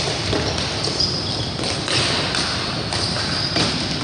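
Ball hockey play: about half a dozen sharp clacks of sticks and the hard plastic ball striking each other and the court, a second or less apart, over a steady murmur of room noise.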